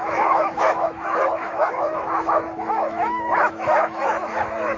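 A chorus of many huskies in harness barking, yipping and howling over one another without a break, the excited clamour of a sled team waiting to run.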